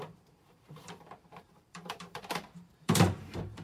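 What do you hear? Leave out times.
Knocks, clicks and scrapes of a plastic tower garden reservoir and lid being handled while the pump cable is fed through a hole in the tank's side.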